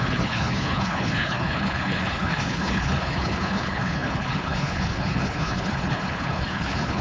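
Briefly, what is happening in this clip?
Freight train of open gondola wagons rolling past on the track.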